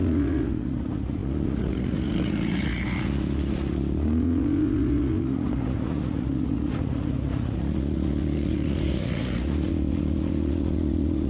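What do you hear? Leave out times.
Yamaha Raptor 660 ATV's single-cylinder four-stroke engine running under way on a dirt trail, its pitch rising and falling again and again as the rider works the throttle and shifts. Scattered bouts of hiss and rattle from the tyres and trail come and go over it.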